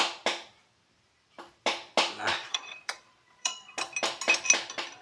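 Flat steel lever knocking, scraping and clinking against the rear brake disc and caliper of a Honda Supra X 125 as it pries the caliper piston back into its bore. There is a series of sharp metallic clicks, a few of them ringing briefly, as the stiff piston is pushed in slowly against the brake fluid.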